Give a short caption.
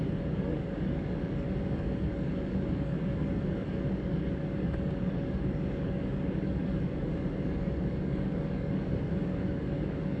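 Cabin noise of an Embraer 190 taxiing, its two GE CF34-10E turbofans running steadily at low thrust.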